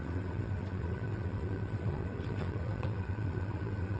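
Steady low machine hum with a faint high whine over it, and a couple of light clicks.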